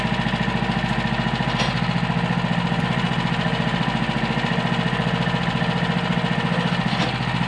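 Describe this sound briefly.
Woodland Mills HM130max portable band sawmill running steadily, its engine holding speed while the band blade saws along a log. The sound shifts in balance a few times as the listening spot around the mill changes.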